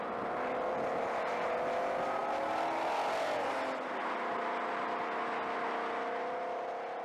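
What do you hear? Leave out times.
2020 Shelby GT500's supercharged 5.2-litre V8 accelerating hard.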